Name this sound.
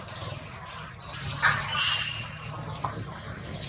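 bird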